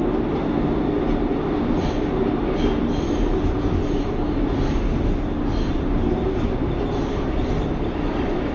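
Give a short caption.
Low-floor light rail tram running along the line, heard from its rear cab.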